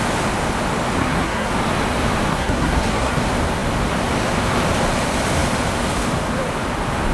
Estr. Real, Vila Franca Do Campo, Portugal - Sea waves
11 April 2019